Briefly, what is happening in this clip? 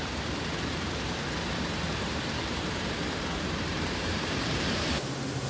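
Road traffic noise, a steady rush of passing cars.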